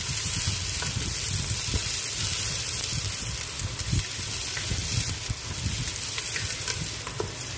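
Sliced onions sizzling in hot oil in a stainless steel pot while being stirred with a spoon, with scattered light knocks of the spoon against the pot; the onions are being fried until brown.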